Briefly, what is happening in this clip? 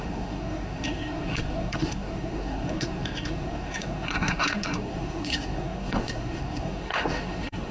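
Steel transmission parts being handled on a workbench: scattered clinks and knocks as clutch drums and small parts are picked up and set down.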